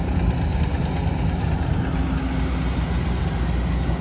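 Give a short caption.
Diesel engine of a Komatsu PC200 hydraulic excavator running steadily as it digs and loads soil, swelling a little in level now and then.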